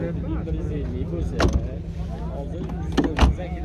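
A car door is shut with a sharp knock about one and a half seconds in, then two more quick knocks close together near the end, over men's voices in the background.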